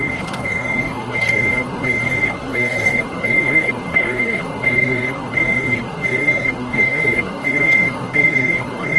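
Vehicle reversing alarm: a single high-pitched beep repeating at an even pace, over the low steady rumble of the vehicle running.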